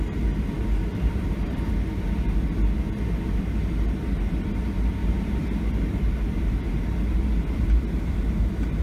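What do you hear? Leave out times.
Boeing 737-700's engines spooling up for takeoff, heard from inside the cabin: a deep rumble that grows steadily louder.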